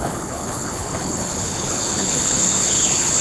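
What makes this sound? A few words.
insects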